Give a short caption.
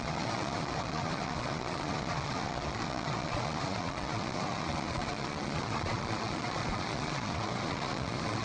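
Steady rush of a tall waterfall heard from the hollow behind its falling curtain of water.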